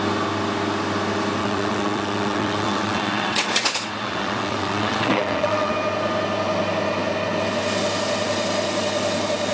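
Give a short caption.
Manual metal lathe running, turning down a bar with a single-point tool, with a steady whine.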